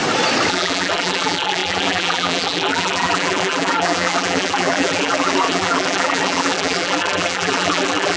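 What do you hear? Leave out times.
Steady rush of flowing water, with a crowd's voices rising over it now and then.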